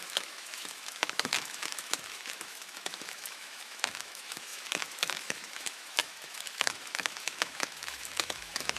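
Rain falling hard, the drops landing as dense, irregular sharp taps on a surface close to the microphone. A low rumble joins in near the end.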